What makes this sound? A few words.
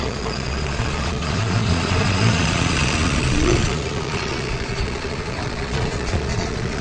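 truck engine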